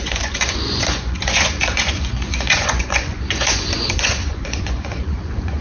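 A kitten's claws scratching and catching on the sisal rope of a cat scratching post as it clings and climbs: a rapid, irregular series of scratchy clicks.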